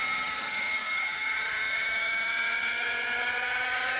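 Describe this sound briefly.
RC nitro helicopter's O.S. 50 Hyper two-stroke glow engine with a Hatori performance muffler running in flight: a steady high-pitched whine whose pitch dips and climbs again several times as it manoeuvres.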